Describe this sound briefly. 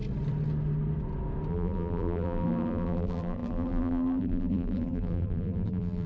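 2013 Audi TT RS's turbocharged 2.5-litre inline-five, tuned to about 405 hp, heard from inside the cabin under hard driving.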